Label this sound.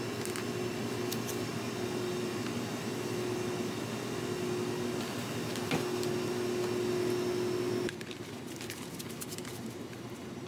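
machine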